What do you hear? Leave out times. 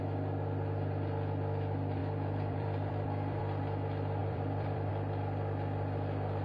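Krups Virtuoso XP442C espresso machine's vibration pump running in a steady hum while it pumps water through the coffee and pulls espresso shots into two glasses.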